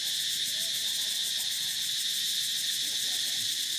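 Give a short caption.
Steady outdoor insect chorus: a continuous high-pitched drone that does not change in level.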